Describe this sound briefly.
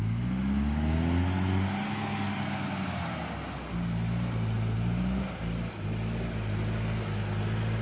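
Troller T4 4x4's engine revving up and down repeatedly as it crawls up a steep, rutted dirt trail, its pitch rising and falling with each push on the throttle.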